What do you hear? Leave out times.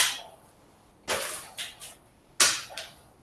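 Gloves being taken off, their hook-and-loop wrist straps ripped open: three short rasping rips, the first the loudest.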